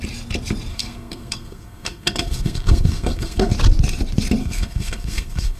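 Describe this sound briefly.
Hands taking apart a plastic USB wall socket: sharp clicks and snaps as the plastic faceplate is pried off.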